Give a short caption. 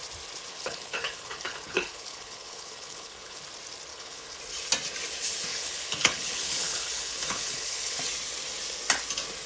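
Onion-tomato masala sizzling in a stainless steel pot while mashed roasted aubergine is stirred in with a metal spatula, which scrapes and knocks against the pot in several short clusters.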